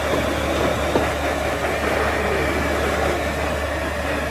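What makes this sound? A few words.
hair dryer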